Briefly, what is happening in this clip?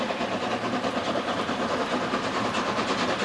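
ČSD class 498.1 'Albatros' steam locomotive working hard under a heavy exhaust, its steady chuffing mixed with the rumble of the train on the rails.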